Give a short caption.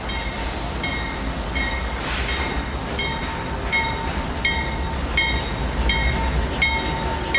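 CSX diesel locomotive passing.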